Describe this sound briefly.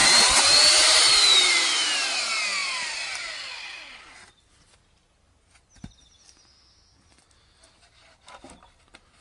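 Corded electric chainsaw cutting a log in three runs.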